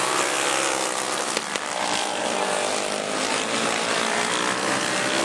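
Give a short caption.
Several racing go-kart engines running at high revs, overlapping, their pitch rising and falling repeatedly as the karts lap the track.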